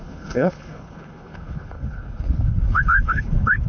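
Wind buffeting the microphone and rushing water on the open ocean, building up after about a second and a half. Near the end, four short rising chirps sound over it.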